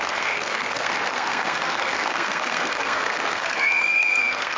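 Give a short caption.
Audience applauding steadily, with a few long, shrill whistles cutting in.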